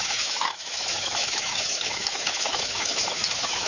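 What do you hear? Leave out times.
Diced onions and ginger-turmeric paste sizzling in coconut oil in a stainless steel pot while being stirred with a wooden spatula.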